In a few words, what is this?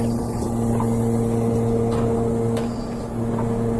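cartoning machine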